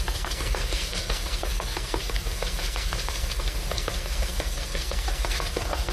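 Makeup sponge patting against the skin of the face, a quick run of light, moist taps, several a second, as base makeup is pressed in.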